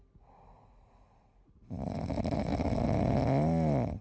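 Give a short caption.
A sleeping cat snoring.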